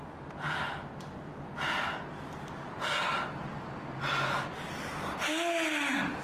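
A man breathing heavily and audibly, four breaths about a second apart, then a louder voiced gasp about five seconds in and a short voiced catch near the end.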